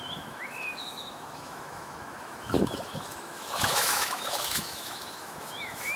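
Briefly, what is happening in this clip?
Boots sloshing and splashing through shallow lake-edge water as a man wades out.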